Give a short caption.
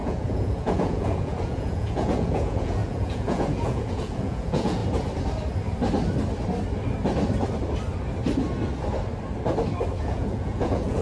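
Electric train running at speed, heard from inside the passenger car. There is a steady low rumble.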